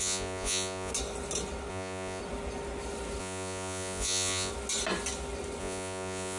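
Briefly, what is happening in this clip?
Metal tongs clicking and scraping against a perforated grill pan and a cast-iron serving pan while grilled fennel and cucumber pieces are lifted across.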